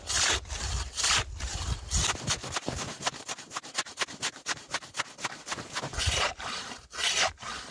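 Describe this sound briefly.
Hand saw cutting through sea ice.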